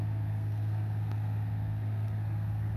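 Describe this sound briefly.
A 1545 rice combine harvester running steadily at a constant working speed: a deep, even hum that does not change.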